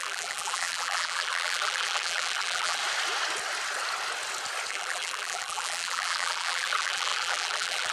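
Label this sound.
stream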